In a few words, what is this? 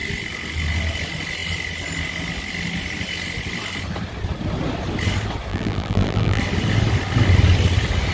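vehicle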